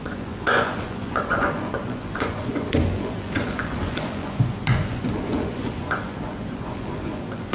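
Small sharp metallic clicks and taps as a thin steel pin and the aluminium master rod on the radial engine's crankshaft are handled and fitted by hand. About four louder clicks come a couple of seconds apart, the sharpest about half a second in and near the end, with fainter ticks between them and near quiet in the gaps.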